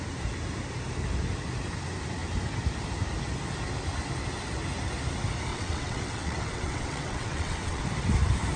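City street ambience: a steady low rumble of road traffic, swelling briefly near the end.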